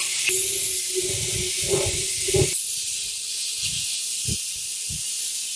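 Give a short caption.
Compressed-air paint spray gun hissing in long bursts as it sprays paint.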